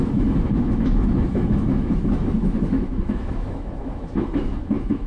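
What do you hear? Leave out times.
JR E231 series commuter train heard from inside the car, running slowly into its terminal station: a low rumble with a quick run of wheel clicks and clatter over rail joints and points.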